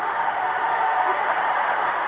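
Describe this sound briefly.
Model diesel locomotive with a sound fitting, playing a steady engine-running sound.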